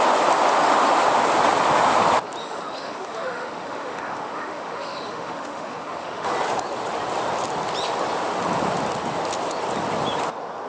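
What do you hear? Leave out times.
Outdoor park ambience with faint, scattered small-bird chirps.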